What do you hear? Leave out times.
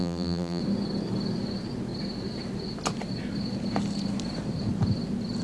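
Crickets chirping in a steady, pulsing high trill, over a low steady hum, with a couple of faint clicks.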